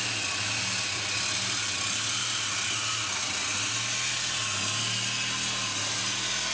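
Electric arc welder running steadily as a V-band exhaust flange is welded onto the pipe, a loud, even crackle with a low buzz underneath.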